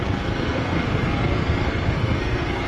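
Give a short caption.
Hero XPulse 200 4V's single-cylinder 200 cc four-valve engine running steadily while the motorcycle rides along, mixed with steady wind and road noise at the rider's camera.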